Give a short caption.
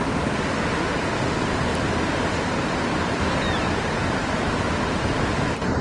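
Steady rushing noise of river water, even and unbroken; the swans make no calls.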